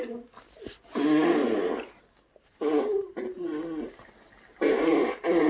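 A toddler making long, wordless, wavering vocal noises, beatbox-like, in four drawn-out stretches with short silences between, the last the longest.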